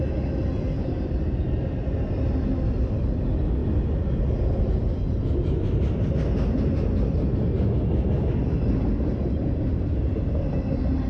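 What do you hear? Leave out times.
Train of autorack freight cars rolling past at speed: a steady rumble of wheels on rail.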